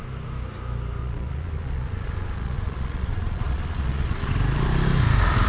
Night shop, Night outside the convenience store, Traffic sound, Frog croak
Binaural recordings, Sony PCM D100+ Soundman OKM II